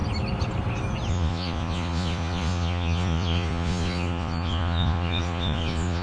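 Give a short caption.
A chorus of many wild birds calling at once: dense, overlapping short high chirps and calls, over a steady low background noise.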